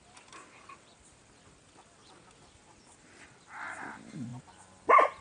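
A German Shepherd barking once, short and loud, near the end, after a few faint scattered sounds and a softer noise a second earlier.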